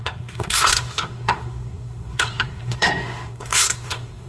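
Torque wrench ratcheting and clicking on transmission pan bolts as they are tightened to about 72 inch-pounds: a scatter of sharp clicks with a few short rasping bursts.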